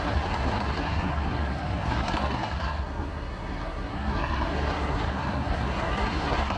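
Diesel locomotive engines running with a steady low drone as a line of locomotives moves slowly, one of them a Class 37.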